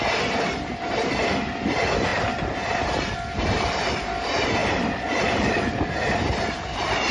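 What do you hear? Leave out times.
JR Freight DF200 diesel-electric locomotive passes close.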